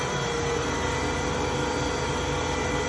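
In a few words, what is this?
planer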